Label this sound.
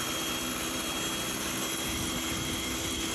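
hand mixer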